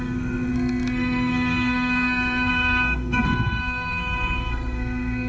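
CaMaster CNC router spindle running with a steady pitched whine over a rushing noise as the bit mills wood. A little past halfway, the whine briefly breaks and wavers as the cut changes, then settles again.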